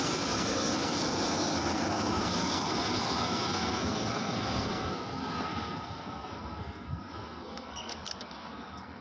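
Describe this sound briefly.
Batik Air Boeing 737 jetliner passing low overhead on approach with its landing gear down.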